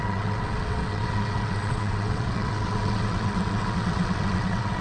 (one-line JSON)
{"title": "Saint-Martin-de-Nigelles, France - Combine harvester", "date": "2018-07-19 15:00:00", "description": "During a very hot summer, a combine harvester in the corn fields", "latitude": "48.61", "longitude": "1.60", "altitude": "128", "timezone": "Europe/Paris"}